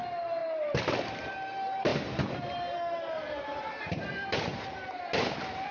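Firecrackers packed inside burning Dussehra effigies going off in sharp bangs, about seven of them, roughly one a second. They sound over a held whistling tone that slowly falls in pitch.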